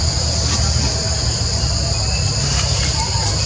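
A steady, high insect chorus drones without a break, with a low rumble underneath and a couple of faint short chirps about three seconds in.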